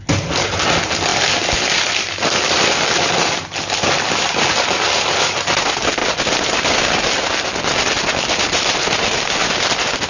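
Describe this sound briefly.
A foil potato chip bag crinkling and the chips inside crackling as hands work the bag.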